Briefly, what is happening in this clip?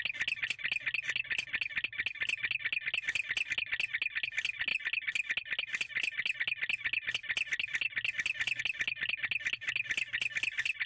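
Barn owl courtship chirping.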